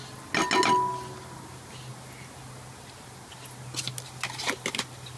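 A spatula knocked three times in quick succession against a glass mixing bowl, the glass ringing briefly, while sour cream is scraped into the bowl; a few lighter clicks follow a few seconds later.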